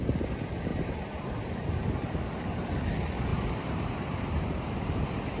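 Strong wind buffeting the microphone, a steady low rumble with surf breaking behind it. A brief loud thump comes right at the start.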